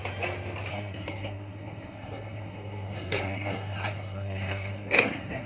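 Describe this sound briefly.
A heavy diesel engine running, a steady low drone that grows louder for a while and eases, with occasional sharp knocks and clanks.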